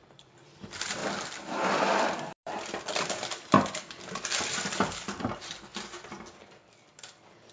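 Rustling of baking parchment and crusty flatbread pieces being handled and moved onto a wooden serving board, with a single sharp knock about three and a half seconds in and small clicks as the pieces are set down.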